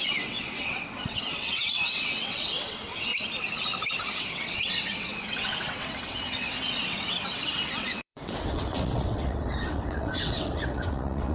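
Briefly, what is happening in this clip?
Many small birds chirping and twittering, with quick sharp calls, at a low level.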